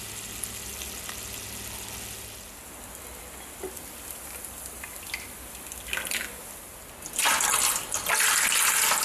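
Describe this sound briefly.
A small stiff brush scrubbing the black residue that electrolysis has left on a rusty steel knife blade and scabbard in a shallow metal tray of water, with rapid back-and-forth strokes.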